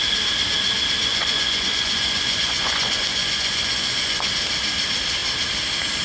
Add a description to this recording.
In the woods, Cicada sounds, Zoom H2n MS+XY